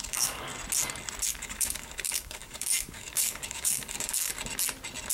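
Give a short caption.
Screwdriver turning the screw of a metal worm-drive hose clamp to tighten it around poly pipe on a hose barb.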